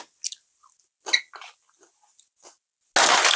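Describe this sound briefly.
A few short, sharp crisp crunches.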